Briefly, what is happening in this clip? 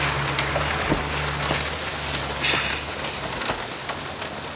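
Steady rain.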